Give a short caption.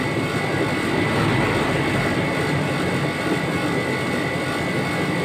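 Rolled-ice-cream machine's refrigeration unit running: steady whir of its condenser fan and 1 pk R32 compressor, with a steady high whine over it, as it holds the cold plate well below freezing.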